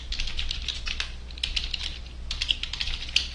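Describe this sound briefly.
Typing on a computer keyboard: a quick, irregular run of faint key clicks, over a low steady hum.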